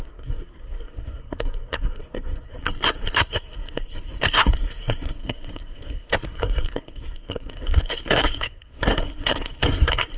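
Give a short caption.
Irregular sharp knocks, cracks and scrapes on a dog-worn harness camera.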